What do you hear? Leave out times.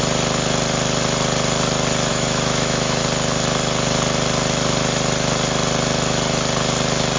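Small engine-driven water pump running steadily at a constant speed.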